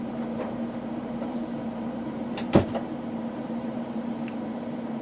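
Steady room hum with a constant low tone. A sharp click or knock comes about three seconds in, with a smaller one just after.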